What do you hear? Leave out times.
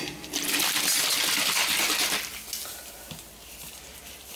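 A plastic squeeze bottle of titanium dioxide diluted in water being shaken hard to mix the settled pigment.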